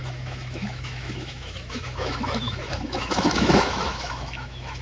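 Water splashing as a Labrador retriever moves through it, swelling to its loudest about three and a half seconds in.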